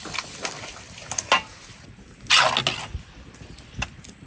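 Sliced pears tipped from a metal colander into a metal basin: a sharp metallic knock, then a short rush as the wet pieces slide in, and a smaller knock near the end.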